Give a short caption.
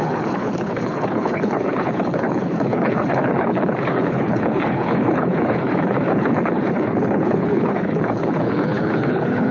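A herd of cattle bellowing and lowing as it stampedes, over a steady din of hooves.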